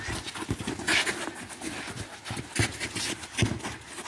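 Players' footsteps running on artificial turf and a football being kicked, a run of short thuds with the sharpest about three and a half seconds in, over someone panting close to the microphone.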